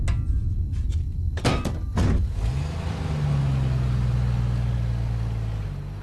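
Two car doors thud shut about half a second apart. Then the car's engine starts with a short rising note and runs steadily, fading near the end.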